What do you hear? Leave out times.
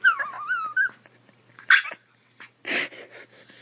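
A Pomeranian whining over a toy ball that another dog is holding: a string of about ten short, high-pitched cries, some wavering in pitch, with a couple of breathy huffs between them.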